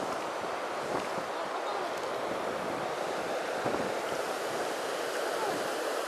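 Steady rush of river water, with wind buffeting the microphone.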